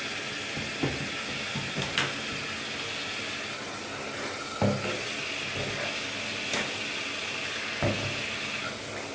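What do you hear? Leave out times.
Water from a handheld shower head spraying and splashing onto a plastic motorcycle airbox in a bathtub while it is scrubbed clean. The spray runs steadily.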